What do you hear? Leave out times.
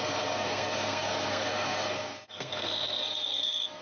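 Metal lathe taking a boring cut inside a bush: a steady cutting hiss over the hum of the lathe's motor and gearing.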